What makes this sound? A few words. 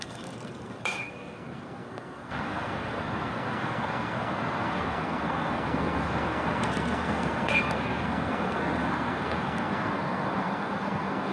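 baseball bat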